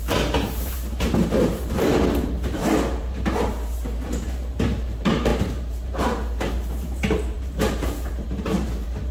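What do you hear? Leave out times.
Sheet-metal stainless chimney cover of a Cosmo wall-mount range hood being slid and fitted by hand: irregular knocks, clatters and scraping of the thin metal sections, over a steady low hum.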